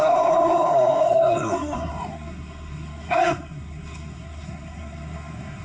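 A long held note that slowly sags in pitch, then drops away and fades about one and a half seconds in. About a second later comes one short, loud, sharp sound.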